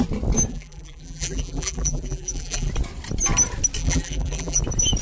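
Iron hand pump being worked: the lever and pump rod clank and squeak with each stroke while water gushes from the cloth-wrapped spout into a steel pot.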